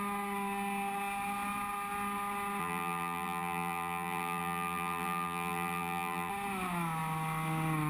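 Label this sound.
model plane motor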